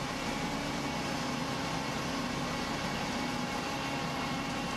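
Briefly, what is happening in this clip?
Concrete mixer truck running steadily with its drum turning: a constant diesel engine hum with several steady tones that do not change.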